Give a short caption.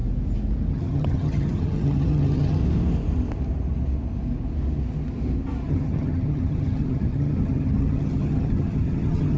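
Interior noise of a moving 2012 small village bus: the diesel engine hum and road rumble heard from a passenger seat inside the cabin.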